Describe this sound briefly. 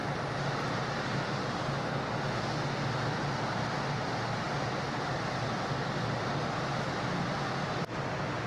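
Steady low drone of the car ferry Rokko's engines heard from the open deck, with a rush of wind and water.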